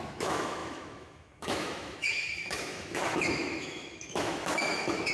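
Badminton rally: rackets striking the shuttlecock with sharp, irregular pops, and sport shoes squeaking on the court mat, echoing in a large hall.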